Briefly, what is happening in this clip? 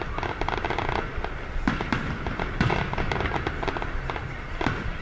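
Aerial firework shells bursting in a continuous barrage.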